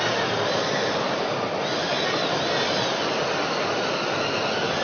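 Steady background noise of a large crowd talking in a big echoing hall, the voices blurred into one constant wash with no single voice standing out.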